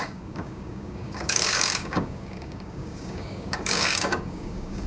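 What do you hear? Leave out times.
Hand ratchet wrench with a socket clicking in three short, fast runs, with scattered single clicks between, as the radiator mount bracket bolts are backed out.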